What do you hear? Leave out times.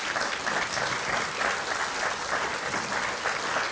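Audience applauding, steady and sustained.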